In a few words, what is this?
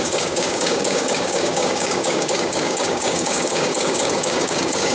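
engine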